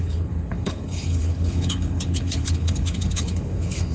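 Long metal valve key slowly turning a buried water shutoff valve, cracking the water back on so the house plumbing can pressurize, with a run of quick scraping clicks over a steady low hum.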